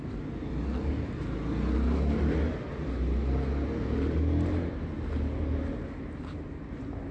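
Urban street ambience with a low rumble that swells twice and then eases off.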